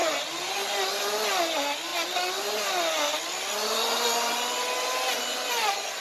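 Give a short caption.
Corded electric hand planer trimming an overgrown draft horse hoof.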